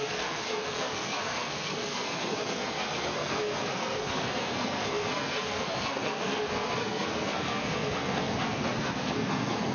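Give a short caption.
LNER A4 Pacific No. 60009's three-cylinder steam engine starting away with its train: steady steam hiss and fast exhaust beats as the engine passes.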